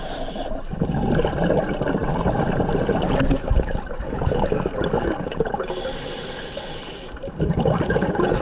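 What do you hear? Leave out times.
Scuba diver breathing underwater through a regulator.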